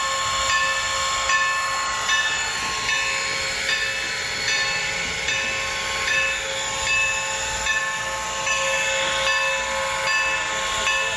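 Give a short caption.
Norfolk & Western 4-8-0 steam locomotive No. 475 standing still and hissing steam.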